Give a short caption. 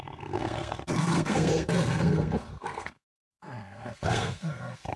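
Jaguar roaring, call after call, as a string of separate recordings spliced together with abrupt cuts and a few brief gaps of silence between them.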